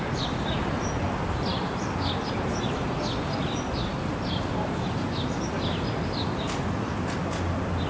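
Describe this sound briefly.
Small birds chirping, many short high calls scattered throughout, over a steady hum of city traffic.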